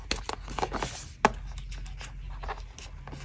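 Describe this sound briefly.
Hands working open the white cardboard Apple Watch box and its inner packaging: faint paper-and-card scraping and rustling.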